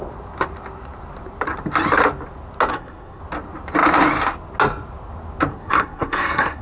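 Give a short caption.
Irregular metal clinks, knocks and short scrapes of hand tools on the clamps and nuts of a Dayton spoke wheel hub.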